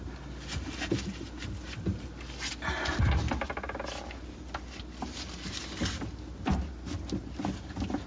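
Hands handling plastic drain fittings at a garbage disposal's discharge outlet: scattered small knocks and clicks, with one louder thump and a short scrape a little under three and a half seconds in.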